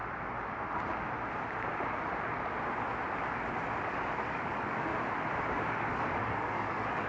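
Steady rush of road traffic, the continuous tyre and engine noise of many cars driving past, growing slightly louder toward the end.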